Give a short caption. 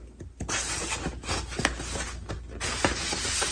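A vinyl record in its paper inner sleeve being slid into a cardboard album jacket: two stretches of paper rubbing against cardboard, with small taps and clicks.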